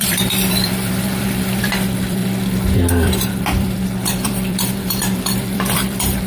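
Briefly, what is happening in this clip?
A metal spoon scraping and clinking against a bowl as the last of a curry sauce is scraped out into a pan of simmering tomato sauce. A steady low hum runs underneath.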